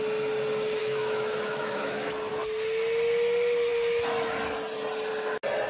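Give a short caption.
A vacuum motor runs with a steady whine.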